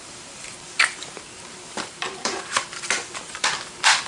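A Blu-ray case and its contents being handled: a string of about eight short clicks and rustles at uneven intervals, the two loudest near the end.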